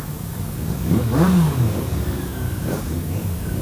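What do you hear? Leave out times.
Motorcycle engine pulling away and accelerating.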